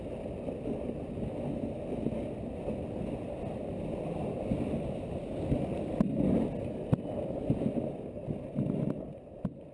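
Dog sled running along a snowy trail: a steady rushing, rumbling scrape from the runners and the moving sled, with a few sharp knocks from the sled frame in the middle. It fades away to silence near the end.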